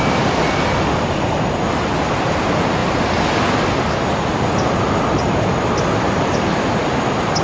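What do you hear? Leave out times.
Steady rushing background noise outdoors.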